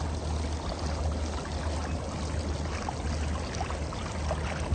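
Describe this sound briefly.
Water rushing and splashing along the hull of a moving sit-on-top kayak, with wind on the microphone.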